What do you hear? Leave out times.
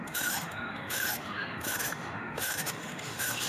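A carrot being cut against a boti, a fixed upright kitchen blade.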